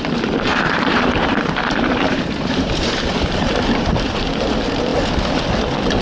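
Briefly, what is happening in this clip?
Mountain bike rolling fast down a dirt trail over dry leaves: steady tyre noise and wind on the microphone, with a few knocks from the bike over bumps.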